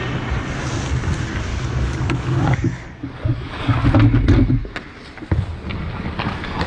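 Ice hockey play at the goal crease heard from inside the net: skates scraping the ice, with scattered sharp clacks, and a cluster of loud knocks and thumps about four seconds in as players jam in around the goalie.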